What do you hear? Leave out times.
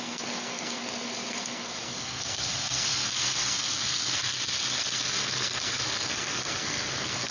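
A spoon stirring sweet-and-sour sauce in a glass measuring cup, with small clinks against the glass.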